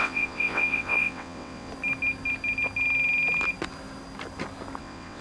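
Radio-control transmitter beeping at one high pitch: a run of short, evenly spaced beeps, a pause of about half a second, more short beeps, then a fast run of beeps that runs into a long tone and stops a little under four seconds in.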